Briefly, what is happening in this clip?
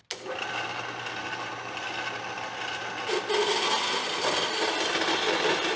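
Steel bar stock clanking as it is handled.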